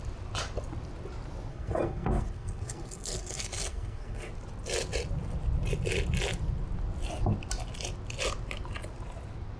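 A knife scraping and cutting a freshly caught traíra while cleaning it: irregular short scraping strokes with a few sharp knocks.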